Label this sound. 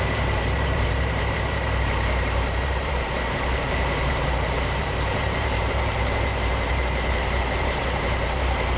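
crane engine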